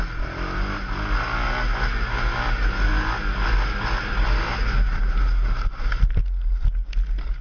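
Yamaha Raptor sport quad's single-cylinder engine running hard at speed, with wind buffeting the helmet-mounted microphone. In the last few seconds the engine note falls away and a few sharp knocks sound as the quad crashes, the loudest near the end.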